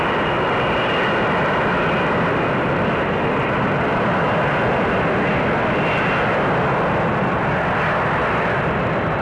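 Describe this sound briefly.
Jet airliner engines running with a broad rush of noise and a thin high whine.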